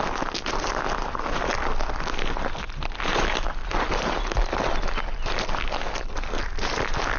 Dorset AONB, Dorchester, Dorset, UK - bushes
At Bronkham Hill Barrows. The Bronkham Hill group of round barrows includes four bells and one double bowl in a mile-long linear cemetery running North West-South East. supported by HLF and WDDC